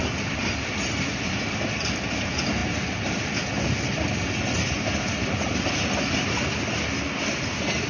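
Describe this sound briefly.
A long passenger train's coaches running past on the rails: a steady, even noise of steel wheels on track.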